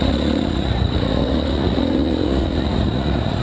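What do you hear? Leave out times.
KTM 350 XC-F dirt bike's single-cylinder four-stroke engine under way, its revs rising and falling again and again, with a couple of brief lulls off the throttle.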